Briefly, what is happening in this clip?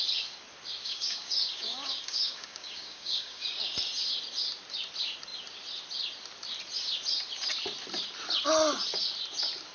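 Birds chirping steadily outdoors in many quick, overlapping notes.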